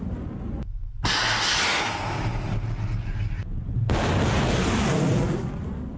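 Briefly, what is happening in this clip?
Kh-35 Uran anti-ship cruise missiles launching from a frigate's deck: the loud roar of the solid-fuel rocket booster.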